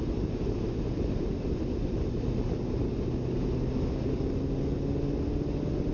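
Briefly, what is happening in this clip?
Ferrari F430 Scuderia's V8 revved in a concrete underpass, echoing.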